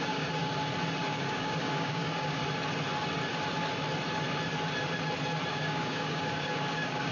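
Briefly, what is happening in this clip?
An electric stand mixer kneading dough. First come a few scattered clicks and knocks.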